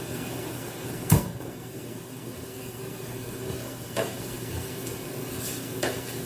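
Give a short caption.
Minced garlic and chili sizzling in oil in a nonstick frying pan while a wooden spatula stirs them, knocking sharply against the pan about a dozen times.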